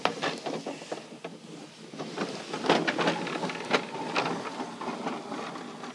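Plastic Bruder Mercedes toy bin lorry pushed by hand along wooden floorboards: its wheels and plastic body rattle and click irregularly, busiest in the middle.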